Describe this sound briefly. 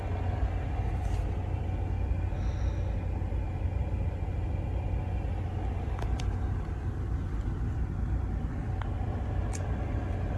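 GMC pickup truck running, heard from inside the cab as a steady low rumble.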